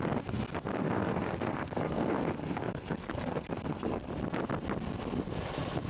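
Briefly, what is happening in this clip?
Two trains passing beneath at once, a Southern multiple unit and a Gatwick Express Class 442 electric unit, with wind buffeting the microphone.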